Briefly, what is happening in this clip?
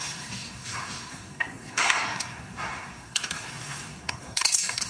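Irregular metal clicks, clinks and scraping as a steel mounting bracket and its bolts are handled and fitted against a sprayer pump's body by hand.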